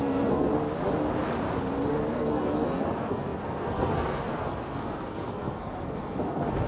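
2014 KTM 300 XC-W's single-cylinder two-stroke engine pulling steadily as the dirt bike accelerates, its note fading under a rush of wind noise on the helmet microphone about halfway through.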